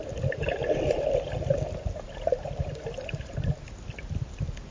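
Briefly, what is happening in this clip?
Water noise picked up by a camera held underwater.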